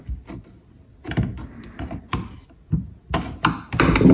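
Irregular light clicks and knocks of plastic chainsaw housing parts and a flathead screwdriver being worked by hand, as the saw's anti-vibration rubber mounts are pried loose. The loudest knocks come near the end.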